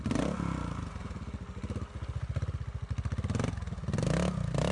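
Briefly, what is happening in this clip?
Montesa Cota 4RT trials bike's four-stroke single-cylinder engine running low and steady, with about a dozen short throttle blips and sharp knocks as the bike is hopped onto and over logs.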